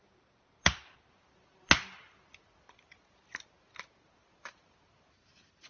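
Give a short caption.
Hatchet splitting firewood.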